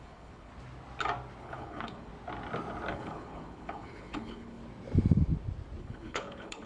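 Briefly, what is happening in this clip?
Steel lathe tooling being handled.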